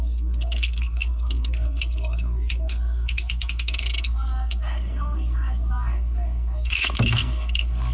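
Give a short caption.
Beyblade spinning tops launched into a plastic stadium.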